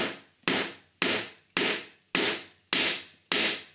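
Hammer knocking a glue-coated wooden wedge up under a pine stair tread to tighten it: evenly spaced, sharp blows, about two a second, each dying away before the next.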